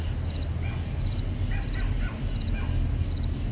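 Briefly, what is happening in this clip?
Outdoor night ambience: crickets chirping steadily, over a low rumble, with scattered short animal calls.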